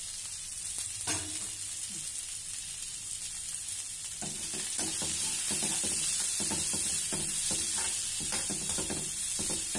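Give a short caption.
Chopped onions, garlic and curry leaves sizzling in hot oil in a kadai, a steady hiss.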